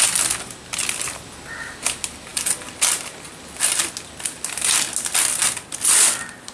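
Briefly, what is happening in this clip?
Crinkling and rustling of the white insulating strips as hands twist and wrap them around a toroidal transformer's lead wires, in irregular bursts.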